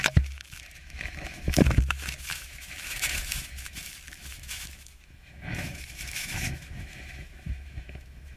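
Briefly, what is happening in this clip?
Avalanche snow sliding and scraping over a GoPro Hero3+ housing in irregular surges.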